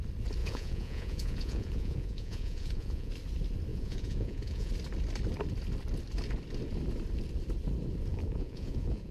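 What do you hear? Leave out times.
Wind buffeting an action camera's microphone on a fast downhill mountain-bike descent.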